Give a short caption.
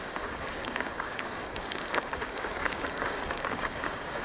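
Tyres of a dog-drawn bike rolling fast over a dirt trail: a steady rushing rumble with many irregular sharp ticks and crackles.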